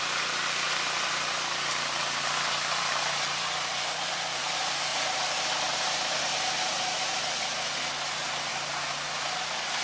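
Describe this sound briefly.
Ride-on twin-rotor power trowel running steadily as its blades smooth a fresh concrete slab: an even engine hum with a broad hiss over it.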